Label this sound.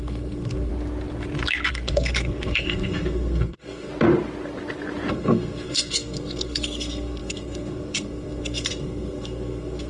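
hand mixer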